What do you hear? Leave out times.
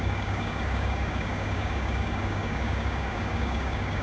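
Construction machinery's engine idling steadily: a continuous low rumble with a thin, steady high tone held over it.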